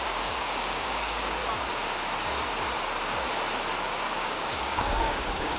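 Steady rain falling on sheet-metal shed roofs and wet paving, with a low bump about five seconds in.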